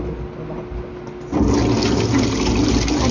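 Kitchen faucet turned on about one and a half seconds in: water running hard over hands and splashing into a stainless-steel sink as they are washed. Before that, only a faint steady hum.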